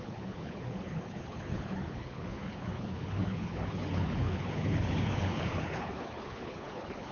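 Road traffic noise, with a low vehicle rumble that swells to its loudest about four and a half seconds in and then fades, like a heavy vehicle passing.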